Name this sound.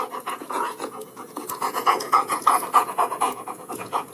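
dog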